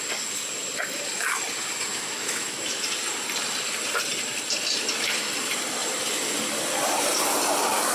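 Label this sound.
ambience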